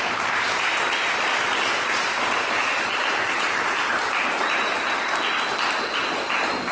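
A room full of audience members applauding steadily, a dense patter of many hands clapping that thins a little near the end.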